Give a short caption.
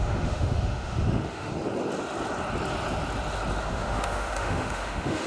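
Single-engine propeller light aircraft passing low on its landing approach.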